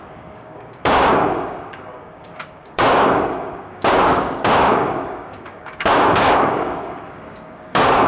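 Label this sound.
rifle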